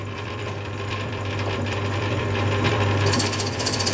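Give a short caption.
Clicks and knocks as a brass bar is set in a Myford lathe's three-jaw chuck.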